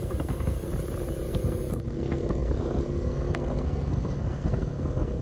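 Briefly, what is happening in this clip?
Motorcycle engine running steadily while the bike is ridden, with wind noise on the microphone.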